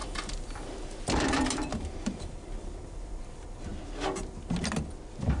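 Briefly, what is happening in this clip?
Metal knocks and clanks from a knife-mounting lead-casting machine as its screw clamps and lever are worked and a freshly leaded table knife is released: a handful of sharp knocks, irregularly spaced.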